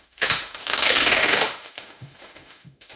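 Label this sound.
tape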